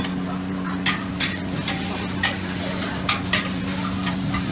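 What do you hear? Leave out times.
Noodles stir-frying in a large wok: metal spatula and ladle scraping and clanking against the wok at irregular moments, with the food sizzling, over a steady low hum.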